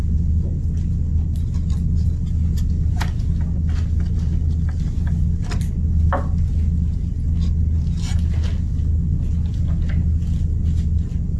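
A steady low hum, with faint scattered taps and rustles of a glue stick, paper and a wooden craft stick being handled.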